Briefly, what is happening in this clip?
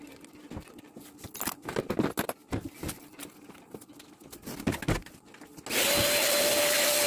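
A few scattered knocks and handling noises.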